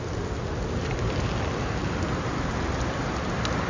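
Steady rain falling, an even hiss with scattered single drops ticking through it and a low rumble underneath.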